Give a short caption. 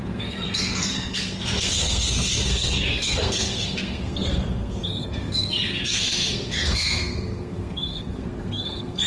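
Budgerigar chicks begging while being fed.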